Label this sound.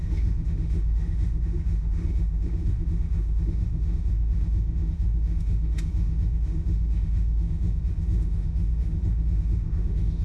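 car engine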